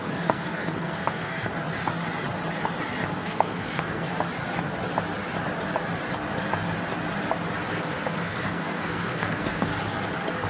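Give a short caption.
Envelope gluing machine running steadily.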